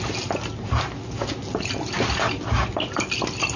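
A hand working liquid into a bowl of flour to form a dough: irregular squishing and crackling of wet dough and dry flour, with liquid trickling in from a bottle and a couple of soft low thumps.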